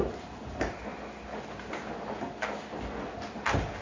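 Handling noise: about four sharp knocks and taps, the loudest near the end, over faint room hum, as a book is handled and opened.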